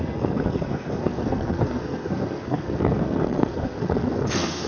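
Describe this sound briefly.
Oil-rig floor machinery running steadily and loudly.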